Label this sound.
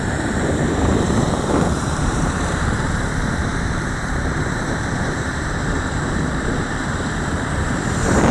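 wind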